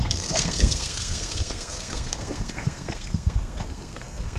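Water trickling and splashing against a small fishing boat's hull, with wind on the microphone.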